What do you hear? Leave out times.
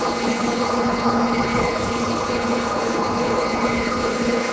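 Nomura NN-32YB2 CNC lathe turning bar stock: a steady whine from the spindle and drives, holding several tones.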